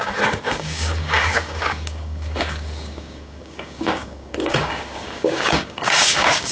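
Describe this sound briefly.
Stiff shell cordovan leather hides handled by hand on plastic wrapping: irregular crinkling and rustling of the plastic, with the leather rubbing and flexing as it is rolled and lifted.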